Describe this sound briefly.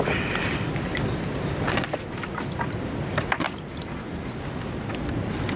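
Wet nylon gill net hauled by hand out of river water, with splashing and dripping, over a steady rush of wind on the microphone.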